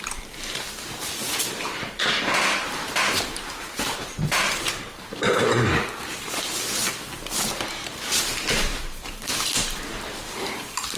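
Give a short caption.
Close-up eating sounds of snow crab legs: shells cracking and being pulled apart, and the meat chewed and slurped in many short, sharp clicks and smacks.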